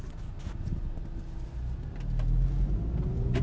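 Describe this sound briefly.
Modified, heavily boosted Audi S3's turbocharged 2.0-litre four-cylinder engine, heard from inside the cabin. It runs low and steady.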